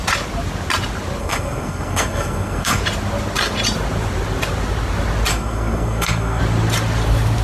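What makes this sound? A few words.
hoe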